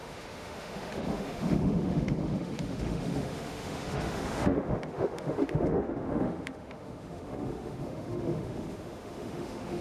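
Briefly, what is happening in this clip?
Heavy thunderstorm: rain pouring down in strong gusting wind.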